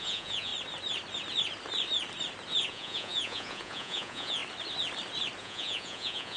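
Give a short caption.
A large crowd of chicks peeping together: a dense, continuous chorus of high, short, falling peeps.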